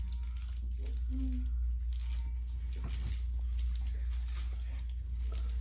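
Steady low hum with clothing rustling and rubbing against the phone's microphone. A brief vocal sound comes about one and a half seconds in.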